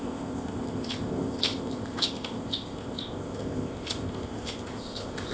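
Eating sounds from a meal of mutton curry with pulao: soft squishes of food being chewed and handled, with several small sharp clicks between about one and a half and five and a half seconds in.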